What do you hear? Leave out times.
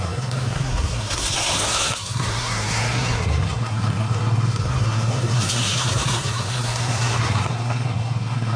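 Motorcycle engines running as the bikes ride up a dirt track toward a water crossing.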